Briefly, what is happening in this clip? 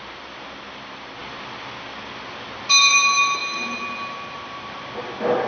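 Altar bell rung during the consecration at Mass.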